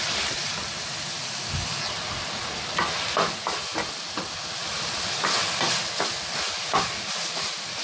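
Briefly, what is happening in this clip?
Minced meat and sliced onions sizzling in hot oil in a kadai on high flame while being fried (bhuna). A spatula stirs and turns the mince steadily, with irregular scrapes and light knocks against the pan.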